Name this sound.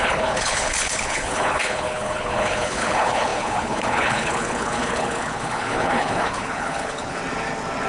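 train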